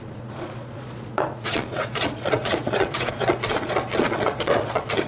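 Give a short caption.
A scrub plane, a cheap Stanley modified with a heavily cambered iron, rasping over a rough-sawn board in quick repeated strokes and taking thick shavings as it knocks down the high spots of a cupped face. There are brief pauses between runs of strokes.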